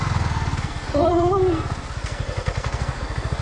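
Motorcycle engine running under way with a steady low pulsing. About half a second in, a voice calls out briefly with a wavering pitch over it.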